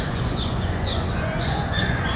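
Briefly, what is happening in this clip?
Birds calling, many short repeated calls throughout, over a low steady rumble.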